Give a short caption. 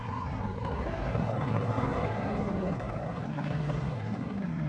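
Kamov Ka-26 helicopter in low flight, its two radial piston engines running with the beat of its coaxial rotors.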